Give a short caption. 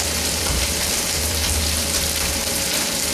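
Steady sizzle of food frying in a pan on the stove.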